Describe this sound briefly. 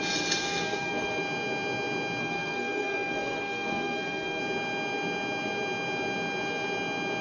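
Servo motor and gear train of a 1970s Kollsman servo altimeter whirring in short bursts as the pointer and counter drum slew to follow a hand-turned synchro.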